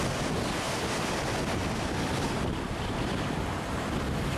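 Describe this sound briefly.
Steady wind rushing and buffeting on the microphone of a camera riding on a moving car, with a low road rumble underneath.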